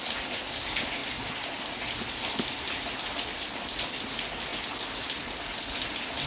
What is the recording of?
Soundscapes > Nature
RAIN Freezing, Cold Winter Night Nicholas Judy TDC
Freezing rain in a cold winter night.
cold, freezing-rain, nature, night, Phone-recording, winter